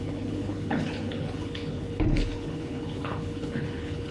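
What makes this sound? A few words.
water bottle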